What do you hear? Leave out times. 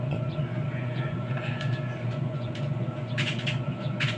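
A washing machine's wash motor humming steadily as the pulsator churns sudsy water round without stopping, with irregular clicks; the machine is broken and will not stop turning.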